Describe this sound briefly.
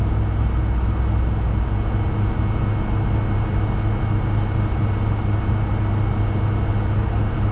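Fokker 100's rear-mounted Rolls-Royce Tay turbofan engines running at low taxi power, heard from inside the cabin beside the engine: a steady low rumble with a thin, steady high whine over it.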